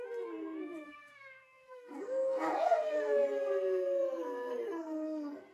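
A dog howling along with a recording of its own howls from computer speakers. Two long, wavering howls overlap and die away just after a second in. About two seconds in, a new howl rises steeply and then slides down over a steadier one.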